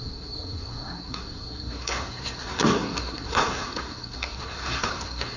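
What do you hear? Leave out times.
Badminton rackets striking a shuttlecock during a rally, with a few sharp cracks.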